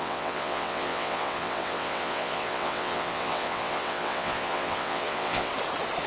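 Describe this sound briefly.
Small mountain creek running steadily over rocks and a little cascade.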